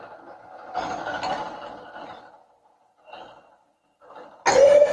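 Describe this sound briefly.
Bridgeport milling machine's end mill cutting an acetal plastic rod. The cutting noise comes in a few spells that start sharply and fade, drops almost to nothing for a moment.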